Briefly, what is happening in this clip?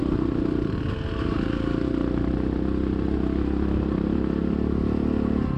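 Enduro motorcycle engine running as the bike is ridden.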